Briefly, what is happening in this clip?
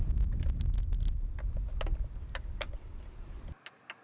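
Low wind rumble on the microphone with a few sharp plastic clicks as an electric hot sandwich maker is closed.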